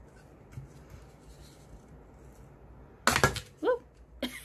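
A sharp, brief cracking snap as a thin wooden cigar-box side pops loose from its small nails, after a few seconds of quiet handling.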